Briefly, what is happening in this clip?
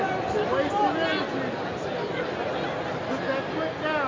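Crowd of ringside spectators shouting and calling out, several voices overlapping at once, at a steady level.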